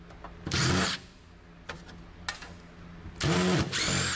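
DeWalt Atomic compact cordless driver spinning out the screws that hold PCI cards in a steel computer case: a short whir about a second in, then a longer run of about a second near the end. A few small clicks come in between.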